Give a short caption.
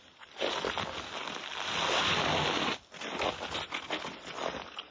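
Footsteps crunching in snow.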